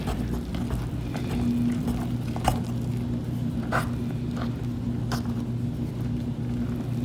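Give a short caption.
Fork stirring wet dough into flour in a ceramic mixing bowl.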